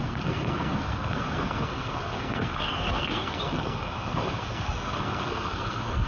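Water moving around a kayak on a fast current, with wind buffeting the microphone and a few light knocks from the hull and paddle.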